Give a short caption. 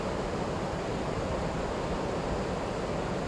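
River water rushing steadily over a low weir.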